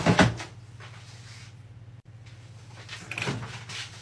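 Handling of a red-lidded plastic flour tub: a quick cluster of knocks and clatter in the first half-second as it is moved off the worktop, then soft handling noise about three seconds in, over a steady low hum.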